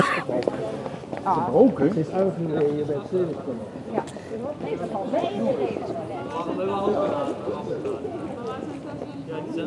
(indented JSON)
{
  "title": "Maastricht, Pays-Bas - Uninvited to a wedding",
  "date": "2018-10-20 15:40:00",
  "description": "Het Vagevuur. After a wedding, a small group of elderly people discuss. They are stilted. The atmosphere is soothing and warm.",
  "latitude": "50.85",
  "longitude": "5.69",
  "altitude": "57",
  "timezone": "Europe/Amsterdam"
}